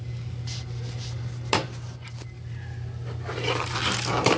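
Steady low hum with a sharp click about one and a half seconds in and a lighter click just after, then about a second of rubbing and scraping near the end that ends in another sharp click.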